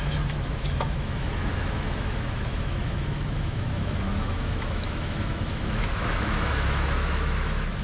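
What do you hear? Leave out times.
Steady motor-vehicle engine and traffic noise, rising and falling in pitch in places, with a few light metal clicks of a T-handle wrench on the scooter's CVT cover bolts.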